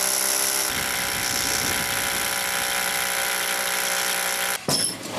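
Hammer drill with a long masonry bit boring into a brick wall. It runs steadily with an even motor whine and stops about four and a half seconds in.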